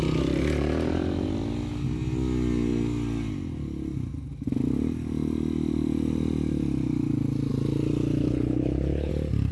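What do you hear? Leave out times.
Off-road motorcycle engine running and revving up and down as the bike rides a trail.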